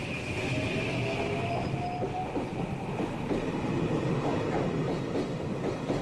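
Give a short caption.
JR Kyushu 821 series electric train pulling out and accelerating.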